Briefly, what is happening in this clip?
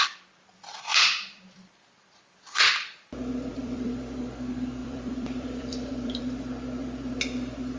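Kitchen knife cutting through fresh strawberries onto a plastic cutting board: five sharp cuts, two of them close together.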